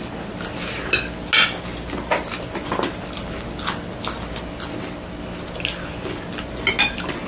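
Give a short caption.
Metal spoons clinking and scraping against plates in scattered, irregular taps while people eat, two of them louder than the rest.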